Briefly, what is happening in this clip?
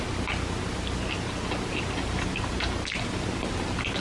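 Close-miked eating of fried chicken: faint, irregular wet clicks and smacks of chewing and of fingers tearing meat from a drumstick bone.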